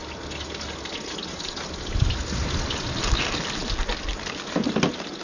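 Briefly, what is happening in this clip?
Panko-crumbed fish shallow-frying in oil in a pan on a camp gas stove, a steady sizzle full of fine crackles, with a few short clatters.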